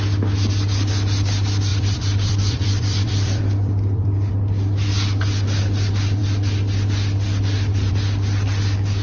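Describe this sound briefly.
Microfibre cloth scrubbing Bar Keepers Friend powder over a quartz worktop: a gritty, abrasive rubbing in quick back-and-forth strokes.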